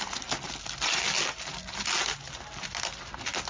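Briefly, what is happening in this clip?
Plastic bags crinkling and rustling as they are handled, in irregular bursts.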